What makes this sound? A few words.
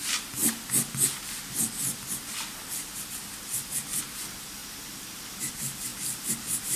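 pencil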